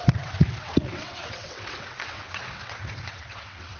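Audience applause and cheering, with a few loud thumps in a steady beat in the first second, then the applause dies away.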